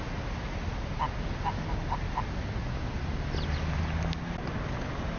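Waterfowl calling: four short calls in quick succession about a second in, over a low steady rumble.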